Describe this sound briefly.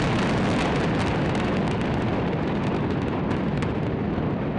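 Implosion of a nine-story post-tensioned concrete parking garage.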